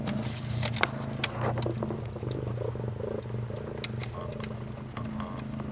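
Domestic cat purring steadily while being stroked, with a few light clicks and rustles of handling.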